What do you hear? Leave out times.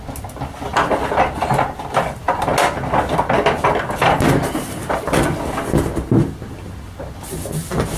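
Hard plastic toy-jeep parts clicking and knocking irregularly as a steering column is pushed and worked into the body.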